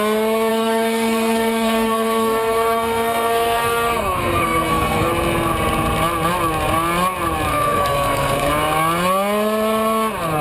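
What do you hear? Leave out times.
Tuned racing scooter's engine at full throttle, heard from onboard.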